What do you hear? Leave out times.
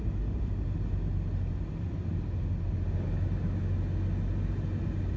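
Renault Clio 4 RS's 1.6-litre turbocharged four-cylinder engine and road noise heard from inside the cabin on track at speed: a low, steady drone.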